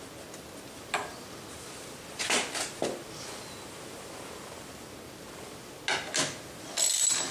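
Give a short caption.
Hand socket ratchet clicking in short bursts as the alternator's base bolts are loosened.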